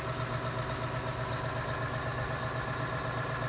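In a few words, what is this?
truck engine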